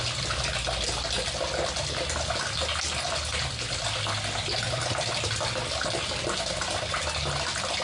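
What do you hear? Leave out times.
Water running steadily, a continuous hiss, with scattered knocks and clinks of kitchen things being picked up and set down on a tiled counter.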